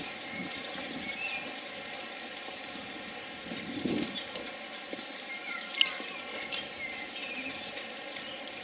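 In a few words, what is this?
gull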